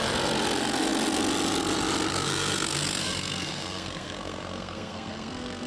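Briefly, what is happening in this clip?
Giant-scale radio-controlled B-17 model's four propeller engines on a low pass.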